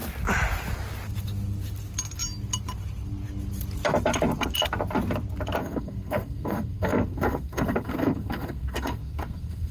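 Steel bow shackle clinking and rattling against the car's front tow loop as it is fitted by hand. Irregular metallic clicks start about four seconds in and end with a sharp click.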